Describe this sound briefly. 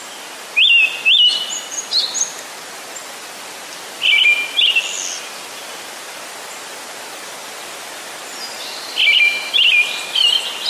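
Songbirds chirping.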